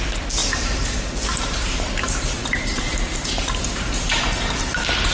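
Water drops falling irregularly into water, each a short plink, with echo as in a small room. A few drops leave a brief ringing tone, one a little before the halfway point and one near the end.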